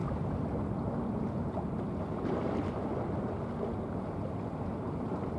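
Steady low rumble of a 107 m container ship passing close by: its engine running under way and water rushing at the bow. Briefly a little louder about two and a half seconds in.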